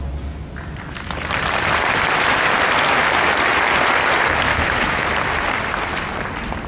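Audience applauding, swelling about a second in and dying away over the last few seconds.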